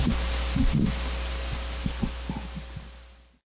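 Steady low electrical hum with a scatter of soft, low thumps, all fading out to silence near the end.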